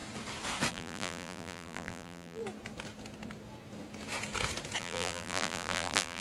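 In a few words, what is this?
rustling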